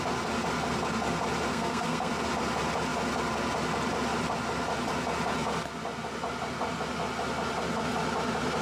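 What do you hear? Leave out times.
Colchester metal lathe running under power during a screw-cutting pass on a small steel part: a steady mechanical whir from the motor and geared headstock as the threading tool cuts.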